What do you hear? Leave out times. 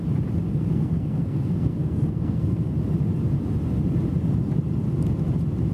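Steady low rumble inside the cabin of a Boeing 777 on landing approach, from the engines and the air rushing over the extended wing flaps, even in level with no sudden changes.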